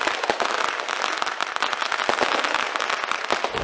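A string of firecrackers going off in a rapid, dense crackle of sharp pops.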